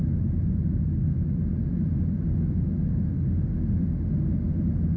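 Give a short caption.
Steady low rumble of a Boeing 737-800's CFM56-7B turbofan engines and airflow, heard from inside the passenger cabin.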